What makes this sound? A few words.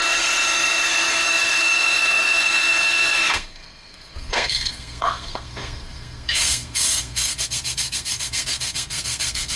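heat gun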